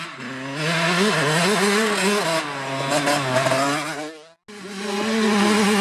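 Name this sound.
dirt bike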